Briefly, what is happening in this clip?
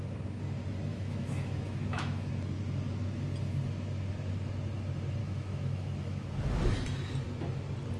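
Metal spatula, tongs and spoon clinking and scraping against a steel teppanyaki griddle and a china plate, in scattered sharp clinks over a steady low hum.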